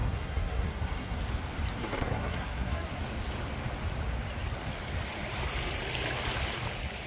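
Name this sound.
wind and waves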